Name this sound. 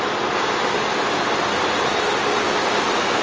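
train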